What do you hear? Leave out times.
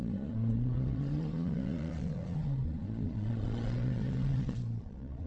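Abarth's turbocharged 1.4 four-cylinder engine heard from inside the cabin, pulling away and accelerating. Its note climbs and falls as the revs change, holds steady.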